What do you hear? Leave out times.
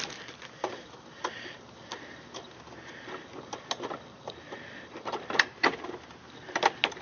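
Rubber track being worked over the plastic drive wheels of a Zodiac MX6 pool cleaner by hand: irregular clicks, knocks and rubbing of rubber on plastic.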